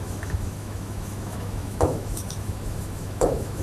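Chalk writing on a blackboard: a few faint taps and scratches as a word is written, over a low steady hum.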